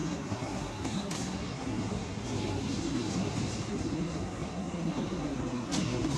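Overhead crane with a C-hook running during the loading of a heavy steel coil: a steady machine hum with a faint high whine, and a few sharp clicks about half a second in and again near the end.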